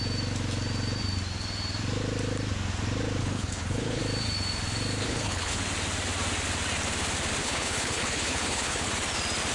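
Motorcycle engine running, with a steady rushing noise taking over about halfway through.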